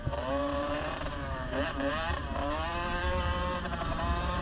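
Kawasaki KX65's two-stroke single-cylinder engine revving up and down as the dirt bike is ridden, its pitch rising and dropping several times, over a low rumble.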